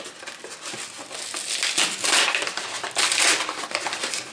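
Small corrugated cardboard package being pried and peeled apart by hand, its stuck-together layers crinkling in irregular bursts. The loudest bursts come about two seconds in and again about a second later.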